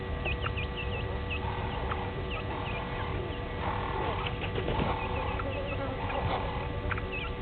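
Natal spurfowl hen and chicks calling: runs of short high peeps near the start and again at the end, with soft lower clucking calls through the middle.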